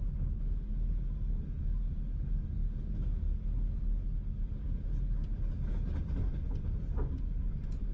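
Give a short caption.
Steady low rumble of a moving passenger train, heard on board as it runs along the line.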